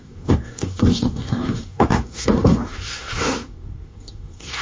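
Paper-crafting handling sounds: double-sided adhesive tape pulled from its roll and torn off against a plastic ruler, with paper rustling and a few sharp clicks and taps.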